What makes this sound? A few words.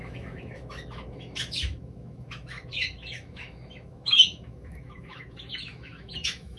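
bird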